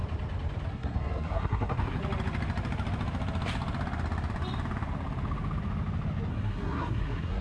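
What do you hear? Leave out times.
Street traffic: auto-rickshaw and scooter engines running close by in a steady low rumble.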